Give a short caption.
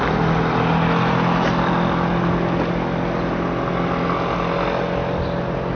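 Street traffic.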